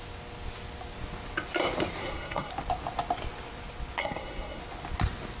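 Scattered small clicks and taps of hand tools and a circuit board being handled on a workbench, the loudest about two seconds in, with a few fainter ones later.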